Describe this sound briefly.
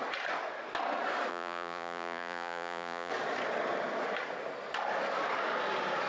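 Skateboard wheels rolling on concrete with several sharp clacks of the board.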